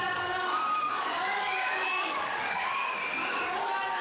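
A woman speaking loudly through a microphone and PA, over the cheering of a crowd in a hall.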